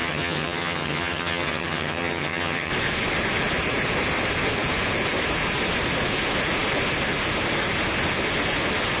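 Steady, even hiss with no distinct events, easing slightly just before the end: background noise of the recording, with no machine sound.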